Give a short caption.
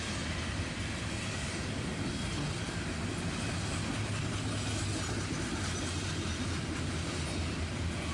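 Loaded coal hopper cars of a CSX freight train rolling past at a steady speed: a continuous heavy rumble and clatter of steel wheels on the rails.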